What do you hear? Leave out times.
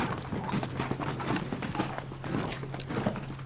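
Footsteps of a group of soldiers walking quickly in boots on packed dirt, many overlapping steps.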